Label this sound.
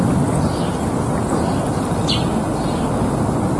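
bird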